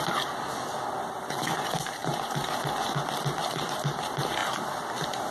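A metal fork stirring a thick powdered-sugar and lemon glaze in a plastic measuring jug, clicking against the jug's sides about three times a second from about one and a half seconds in.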